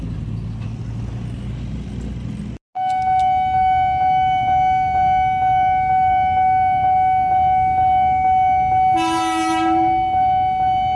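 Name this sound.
level crossing alarm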